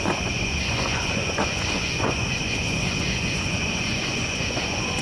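Steady, continuous chorus of night insects, a high even trill, with three sharp clicks or snaps in the first half.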